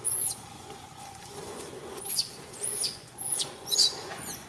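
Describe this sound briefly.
Baby macaque squealing in short, high-pitched cries that each fall in pitch.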